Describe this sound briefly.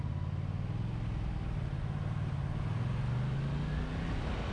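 Honda VT250F Integra's 250 cc V-twin engine running as the motorcycle rides.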